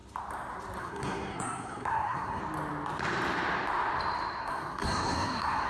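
Table tennis rally: the ball clicking sharply off the bats and the table, about one hit every half second to a second, echoing in a large hall.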